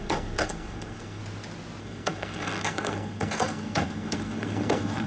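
Laptop keyboard being typed on: scattered key clicks in short irregular runs, with pauses between them.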